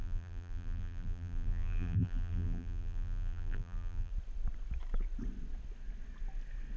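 Underwater sound near humpback whales: a steady low rumble of water against the camera housing with scattered clicks and a dull knock about two seconds in, over faint high calls from the whales.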